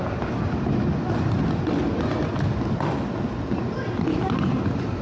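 Futsal game in a gym: indistinct spectator and player voices, with scattered taps of the ball and footsteps on the wooden floor, and one sharp knock of a kick near the end.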